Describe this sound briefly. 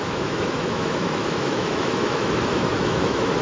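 Ocean surf washing over and breaking against coastal rocks.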